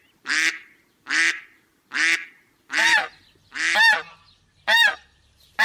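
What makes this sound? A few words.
duck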